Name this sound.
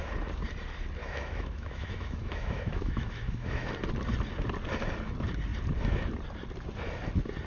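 wind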